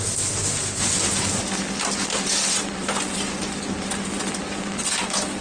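Cardboard boxes and packing being handled: irregular rustling and scraping with a few light knocks as a box is lifted out and opened.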